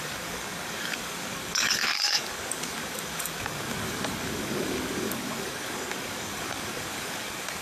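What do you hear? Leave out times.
Cooking utensils on a small metal camp pot.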